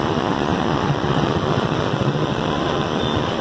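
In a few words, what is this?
dam spillway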